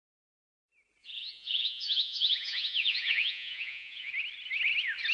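A flock of birds chirping together, a dense chorus of short, quick chirps that starts about a second in.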